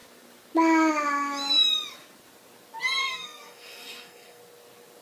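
Kittens meowing: three short, high, arching meows, with a longer, lower call in between just over half a second in.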